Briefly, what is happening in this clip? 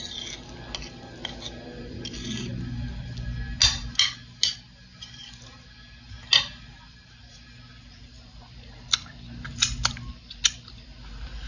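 Close-up chewing of chicken on the bone.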